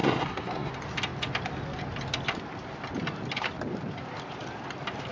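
Scattered metal clinks and knocks of tools and parts as a team bolts a Ferguson tractor back together, over steady outdoor background noise.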